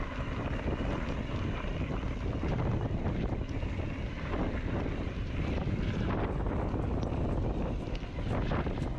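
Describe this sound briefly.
Wind buffeting the microphone of a mountain bike rider's camera during a descent, over a continuous low rumble, with frequent short knocks and rattles from the bike on rough trail.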